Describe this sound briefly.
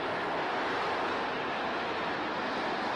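Embraer jet airliner's turbofan engines spooling up into reverse thrust on the landing roll.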